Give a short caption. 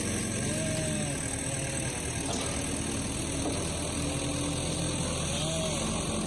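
Skid steer engine running steadily while it loads heavy oak blocks into a truck bed, with a few knocks of wood landing.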